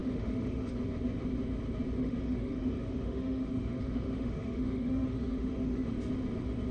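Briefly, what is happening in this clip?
Steady electrical hum inside the cab of an RER B commuter train standing at a platform.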